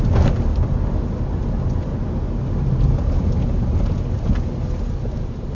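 Steady low road and engine rumble inside the cabin of a Toyota Isis minivan driving along a street.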